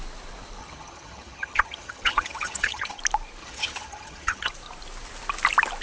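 Small drips and light splashes in shallow water, coming in short irregular clusters over a faint steady hiss.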